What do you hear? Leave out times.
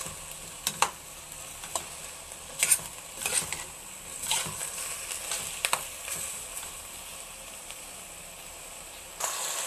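Diced pork frying in a stainless steel pot, with a spatula knocking and scraping against the pot.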